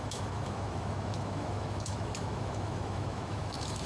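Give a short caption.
Close eating sounds: a person biting and chewing a lettuce wrap, with a few short sharp clicks and crunches, over a steady low hum.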